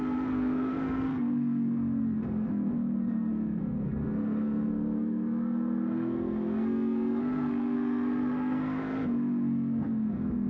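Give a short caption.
Street stock race car's V8 engine heard from inside the cockpit, at racing speed.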